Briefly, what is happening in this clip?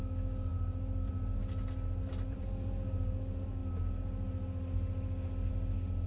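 Cat 390F L excavator's C18 diesel engine working under load, heard from inside the cab: a heavy steady rumble with a steady whine over it and a few knocks as the bucket digs into blasted limestone.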